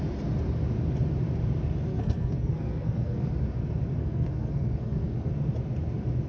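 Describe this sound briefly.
Car driving in traffic heard from inside the cabin: a steady low engine and road rumble that slowly gets quieter as the traffic thickens.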